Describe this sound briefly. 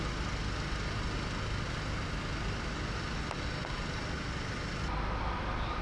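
Steady low rumble of vehicles and traffic, with a few sharp clicks.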